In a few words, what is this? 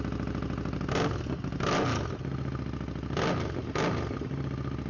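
motorcycle exhaust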